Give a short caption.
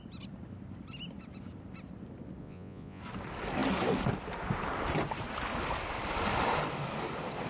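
Birds calling faintly over a low steady hum.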